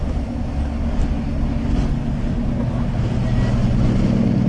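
A heavy engine running with a low, steady rumble and a low hum that grows stronger about three seconds in.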